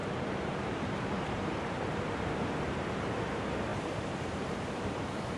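Steady rush of flowing stream water from the spring-fed Dan Stream.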